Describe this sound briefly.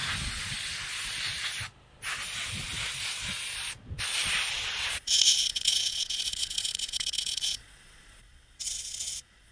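Electric arc welding on steel roller chain.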